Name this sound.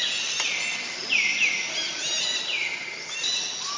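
birds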